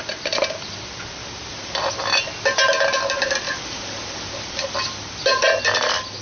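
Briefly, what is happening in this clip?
Metal tin can pushed and rolled along the ground by a cockatoo's beak.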